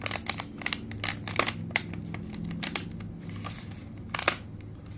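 Clear plastic food container crinkling and clicking as it is handled and pried open: a run of sharp crackles and snaps, the loudest about one and a half seconds and four and a half seconds in.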